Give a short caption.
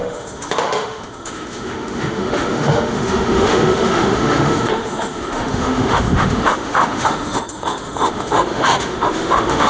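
A dog making noises while it plays with a plastic frisbee on a concrete floor, mixed with many quick clicks and scrapes.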